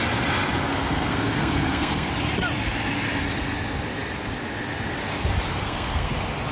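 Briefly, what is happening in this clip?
Steady rain falling with wind blowing through it, a broad, even hiss.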